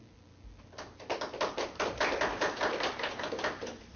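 A small audience applauding at the end of a talk, the claps starting about a second in and stopping just before the end.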